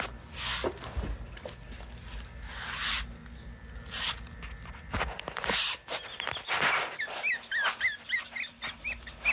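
Young Pomeranian puppy whimpering in a run of short, high squeaks, several a second, starting about six and a half seconds in, after scuffing and rustling noises.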